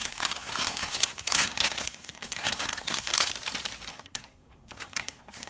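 Packing paper crinkling and rustling as hands unwrap it from a glass plate. It is dense and continuous at first, then thins to a few quieter crinkles for the last second or two.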